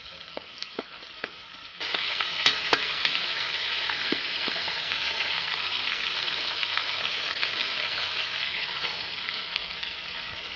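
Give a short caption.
Whole marinated quail deep-frying in hot oil in an aluminium pot.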